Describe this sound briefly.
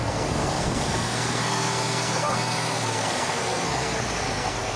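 IVECO Stralis truck's diesel engine being cranked, with two short breaks.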